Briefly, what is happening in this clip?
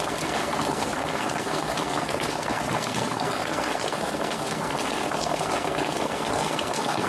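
Pork shoulder and vegetables in gravy bubbling in an enamel roasting pan: a steady simmer peppered with many small pops.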